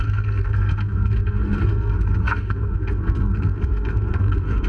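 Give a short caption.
1997 Hyundai Excel SOHC rally car's four-cylinder engine running steadily under load, heard from inside the stripped cabin, with frequent sharp clicks of gravel striking the underbody.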